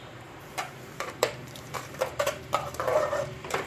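Metal spoon clinking and scraping against the side of an aluminium pot while stirring tomato sauce, a run of irregular light taps starting about a second in.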